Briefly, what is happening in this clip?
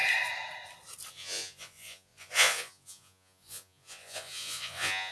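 Rustling and scraping from gloved hands working a small box on a sheet of paper.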